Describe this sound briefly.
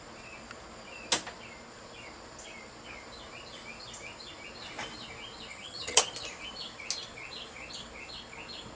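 Sharp clicks and snaps of a hand tool on wiring in an open metal breaker panel.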